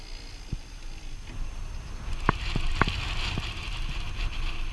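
Boat under way on a lake: a steady low rumble of motor and wind noise, with a few sharp knocks in the middle and a rising hiss in the second half.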